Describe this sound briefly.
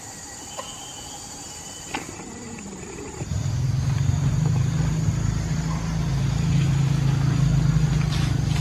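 Steady buzzing of forest insects.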